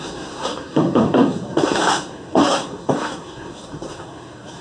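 Handling noises: several sharp knocks and taps mixed with rustling scrapes, loudest between about one and three seconds in.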